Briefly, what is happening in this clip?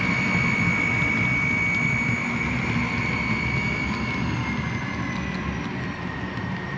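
HO scale model freight train running on the layout: a low rolling rumble of wheels on track with a steady high whine from a model locomotive.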